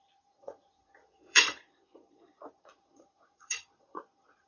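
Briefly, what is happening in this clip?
Close-up eating sounds of fried tilapia: crunchy bites into the crisp fried fish, chewing and lip smacks.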